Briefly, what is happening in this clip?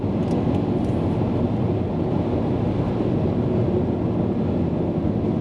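Steady road noise of a car driving at motorway speed, heard inside the cabin: a low, even rumble of tyres and engine.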